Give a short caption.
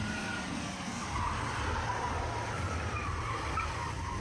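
MINI hatchback's tyres squealing on tarmac as the car turns sharply.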